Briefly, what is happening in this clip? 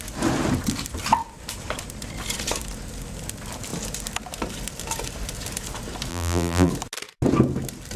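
Split firewood being stoked into the firebox of an anagama kiln: irregular clattering knocks of wooden sticks against each other and the brick stoke hole.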